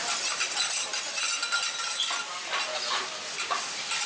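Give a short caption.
Okonomiyaki of cabbage and pork belly sizzling on a hot teppan griddle, a steady frying hiss, with frequent short scrapes and taps of metal spatulas on the griddle.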